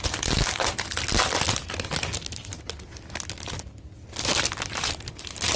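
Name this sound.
plastic wrap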